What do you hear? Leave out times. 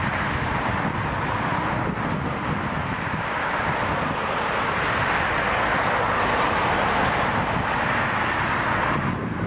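Boeing 747-400 airliner on final approach with its landing gear down, a steady rushing jet noise.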